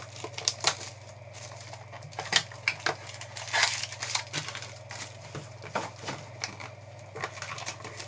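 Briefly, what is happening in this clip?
Trading card packs being opened by hand: foil pack wrappers crinkling and tearing, and cardboard pack boxes and cards being handled.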